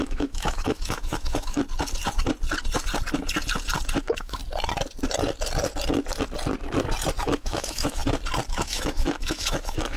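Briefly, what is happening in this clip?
Close-miked biting and chewing of clear ice cubes: a dense, continuous run of crunching and crackling as the ice breaks between the teeth.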